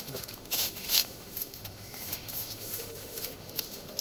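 Wet handling of a skinned baam eel over a steel basin of fish: a few short wet squishes, mostly in the first second or so, with a faint trickle of liquid.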